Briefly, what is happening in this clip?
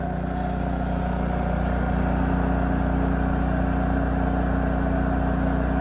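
Kipor KGE3000TI inverter generator's engine running steadily under a 1500-watt load, freshly brought back to life by a carburetor cleanout.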